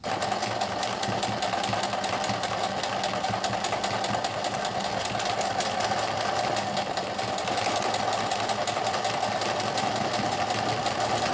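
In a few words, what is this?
sewing machine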